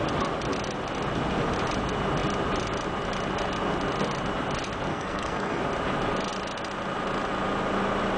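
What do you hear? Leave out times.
Budd R32 subway car running through the tunnel, heard from the front of the train: steady clattering and rattling of the car and wheels on the track.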